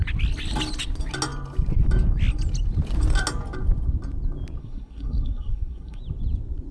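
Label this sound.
birds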